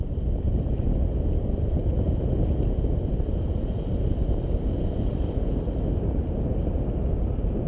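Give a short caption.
Wind noise from the airflow of paragliding flight buffeting the GoPro Hero 4 Black's microphone: a loud, steady rumble.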